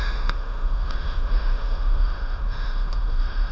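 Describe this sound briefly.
Steady low wind rumble on the microphone of an action camera on a stand-up paddleboard, over sloshing sea water, with a few sharper splashes from paddle strokes and small waves.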